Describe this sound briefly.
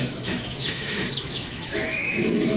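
Small birds chirping over and over: short, high, falling chirps.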